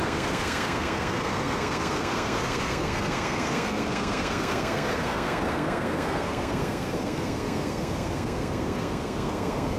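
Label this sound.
ocean surf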